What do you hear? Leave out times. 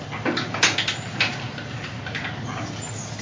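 A few short scrapes and knocks from handling a leather-wrapped tomahawk handle while trimming its excess leather with a pocket knife.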